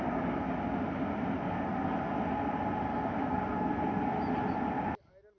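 Freight train running along the track: a loud, steady, dense rumble with faint steady tones through it. It starts suddenly and cuts off abruptly about five seconds in.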